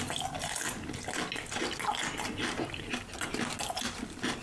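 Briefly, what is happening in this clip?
Loaded shrimp nachos being eaten.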